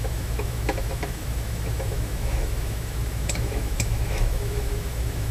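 Irregular, scattered clicks of a computer mouse being used to navigate, about seven in all, over a steady low electrical hum from the recording setup.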